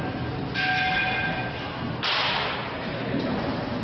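Aluminium baseball bat hitting a ball in a batting cage: a sharp hit about a second in that rings with a metallic ping for nearly a second, then a second, duller impact about two seconds in.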